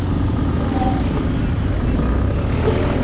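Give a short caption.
Yamaha Aerox v2 scooter's single-cylinder engine running at a low, steady speed while crawling in heavy traffic, with the hum of surrounding vehicles.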